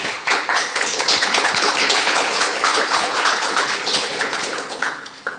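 Audience applauding, a crowd of many hands clapping at once, thinning to a few last claps and dying away about five seconds in.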